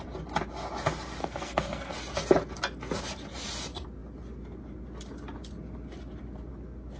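Paper and cardboard packaging being handled: soft rustling with light taps and clicks, dying away to quiet room tone about four seconds in.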